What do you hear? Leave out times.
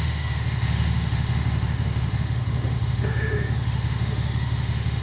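Cummins diesel pickup engine started at the exhaust pipe: the starter cranks briefly.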